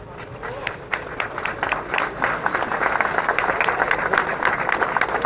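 Crowd applauding, building from about half a second in, with loud claps close by at about four a second near the end.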